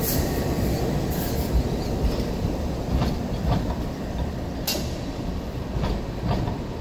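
Hong Kong Light Rail car moving off over a junction of points and crossings: a steady low rumble with irregular clacks of the wheels over the rail joints and crossings, easing off a little as it draws away.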